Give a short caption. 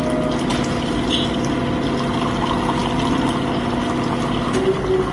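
A motor-driven machine running with a steady low hum.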